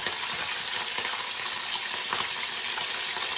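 Marinated beef roast searing in hot oil in a stainless steel pot: steady sizzling, dotted with many small crackling spatters. The lemon marinade on the meat makes the oil spit.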